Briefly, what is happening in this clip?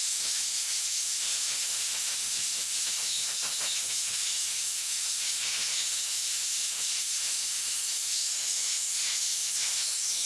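Compressed-air blow gun hissing steadily as it blows accumulated dust out of a dismantled table fan's motor.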